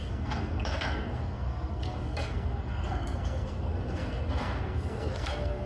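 Metal fork and knife clinking and scraping against a plate while cutting a breaded pork cutlet: scattered short clinks over a steady low background rumble.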